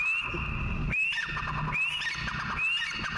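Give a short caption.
Grey francolin (teetar) calling.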